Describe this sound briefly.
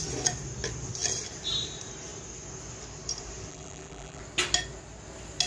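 Ladle stirring chickpeas into masala in a cooking pot, with irregular knocks, clinks and scrapes of the ladle against the pot.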